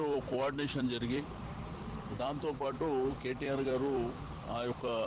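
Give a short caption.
Continuous speech, with a steady low hum underneath.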